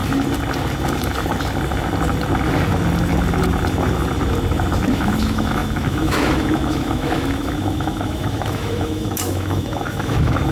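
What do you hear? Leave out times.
Water boiling in an aluminium pot, a steady bubbling. A few sharp clinks of metal tongs against the pot come as pieces of boiled young jackfruit are lifted out.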